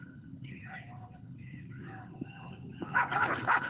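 Dogs barking: a sudden run of three or four loud barks about three seconds in, after faint wavering calls in the background.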